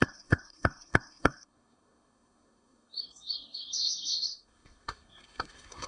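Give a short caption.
Water pouring in a thin stream from the spout of a miniature hand pump into a small channel.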